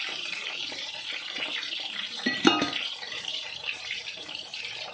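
Hot oil sizzling steadily as breaded calamari rings and French fries deep-fry in a pan and a pot, with one sharp knock about halfway through.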